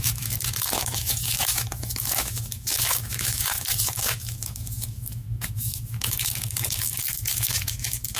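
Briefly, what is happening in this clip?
Foil wrapper of a Yu-Gi-Oh booster pack being torn open by hand.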